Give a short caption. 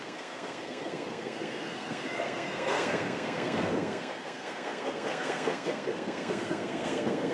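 Double-stack intermodal container cars of a long freight train rolling past: steady wheel rumble and clatter over the rail joints, with faint high wheel squeal at times.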